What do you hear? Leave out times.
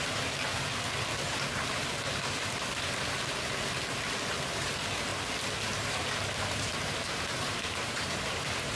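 Steady rain falling, an even hiss sprinkled with many small ticks of individual drops.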